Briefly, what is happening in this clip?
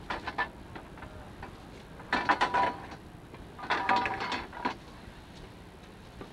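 Rapid metallic clicking and rattling in three bursts.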